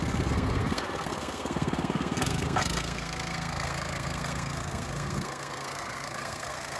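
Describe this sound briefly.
WEIMA WM500 walking tractor's engine running under load while ploughing clay soil. Its note shifts a few times as the load changes, with a few sharp knocks along the way.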